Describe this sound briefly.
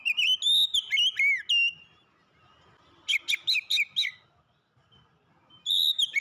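Oriental magpie-robin (kacer) singing loud whistled phrases.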